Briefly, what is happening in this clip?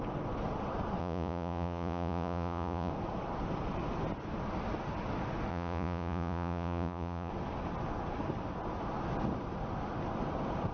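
Steady road and wind noise from a car driving at highway speed, a continuous low rumble with no breaks.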